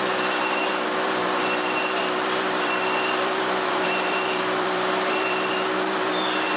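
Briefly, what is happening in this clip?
Yadong SYS-901 automatic tunnel car wash running: a steady hum of its motors and pumps under the hiss of water jets spraying a car.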